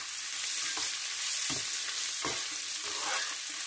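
Sliced onions sizzling in oil in a frying pan as they are stirred with a spatula: a steady sizzle with a few short scrapes or knocks against the pan, about one a second. The onions are fried glassy, with turmeric just stirred in.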